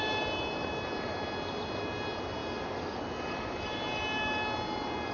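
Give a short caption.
High, steady whine of the ultra-micro RC foam jet's 8 mm direct-drive motor and propeller in flight, its pitch shifting slightly up and down.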